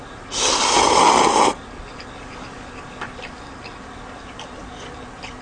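Instant cup ramen noodles being slurped: a short, softer slurp just after the start, then a louder, longer slurp about half a second in.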